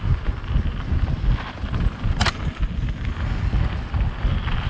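Wind buffeting the camera microphone over the low rumble of mountain bike tyres rolling fast over a dirt and gravel trail, with one brief sharp click about two and a half seconds in.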